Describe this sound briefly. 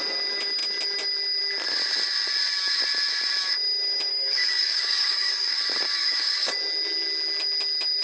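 Bench grinder running with a steady high whine while a metal part is ground on its wheel; the rasping grind comes and goes many times as the piece is pressed on and eased off.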